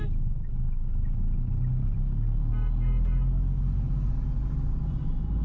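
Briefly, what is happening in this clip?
Steady low rumble of engine and tyre noise inside a Tata Altroz's cabin as it drives on a wet road.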